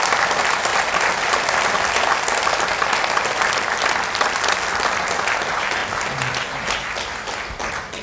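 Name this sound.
audience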